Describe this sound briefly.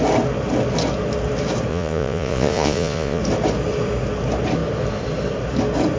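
Kitchen knife cutting raw chicken breast on a plastic chopping board.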